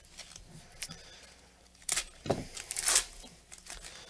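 A plastic trading-card pack wrapper being handled and torn open, with several short crinkling rips in the second half.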